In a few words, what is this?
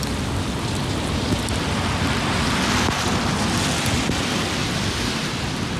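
rain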